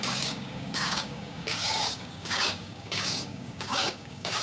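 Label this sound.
spatula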